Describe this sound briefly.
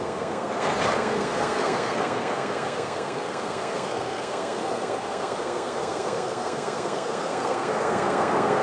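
Ocean surf.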